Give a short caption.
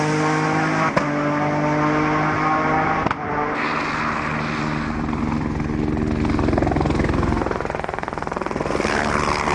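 Peugeot 208 T16 Pikes Peak race car's twin-turbo V6 at full throttle, climbing through the gears with a drop in pitch at each upshift.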